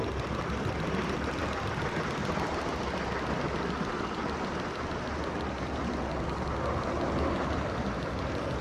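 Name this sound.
model train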